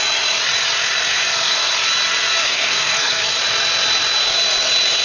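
A TechKing 5-in-1 multifunctional hot-air styler running in hair-dryer mode: a steady rush of blown air with a thin high whine from its fan motor. A soft handling bump comes right at the start.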